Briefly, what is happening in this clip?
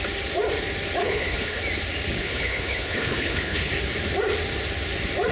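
A dog barking faintly in short, irregularly spaced barks, some in quick pairs, with faint birdsong behind.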